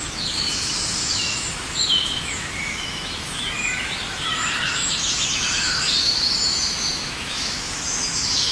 Mont-Saint-Guibert, Belgique - In the woods
Recording of the birds during springtime, in the woods of Mont-St-Guibert. There's a lot of wind in the trees.
Mont-Saint-Guibert, Belgium, 20 May 2017